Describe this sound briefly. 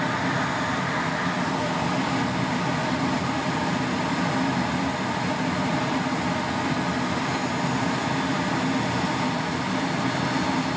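Twin Eurojet EJ200 turbofans of a two-seat Eurofighter Typhoon running at low power as the jet rolls along the ground after landing, heard from inside the closed cockpit.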